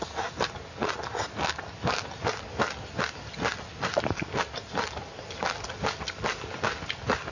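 Close-miked chewing of frozen passionfruit ice coated in sesame seeds: crisp crunches, about two a second.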